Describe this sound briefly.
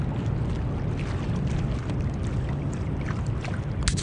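Wind buffeting a GoPro microphone on a sailing kayak.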